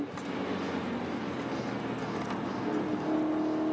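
E92 BMW M3's V8 engine heard from inside the cabin at speed on track. Its steady note gives way to loud road and wind noise shortly after the start, then comes back about three seconds in, rising slightly in pitch.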